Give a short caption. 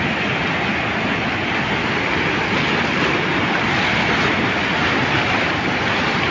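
Heavy floodwater rushing and cascading over walls and steps.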